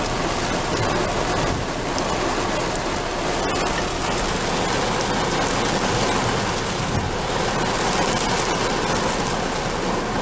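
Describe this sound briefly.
Heavy tropical-storm rain pelting a car's windshield and roof, heard from inside the car, swelling and easing with the gusts.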